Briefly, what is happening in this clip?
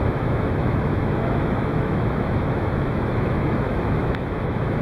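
Steady rushing background noise.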